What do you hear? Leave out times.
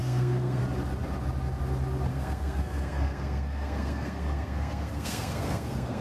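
SNCF Vigirail track-inspection vehicle passing close by at low speed, with a steady low rumble from its engine and wheels on the rails.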